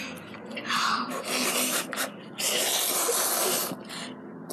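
A child slurping and chewing instant noodles from the cup: a short slurp about a second in, then a louder, longer one of about a second near the middle.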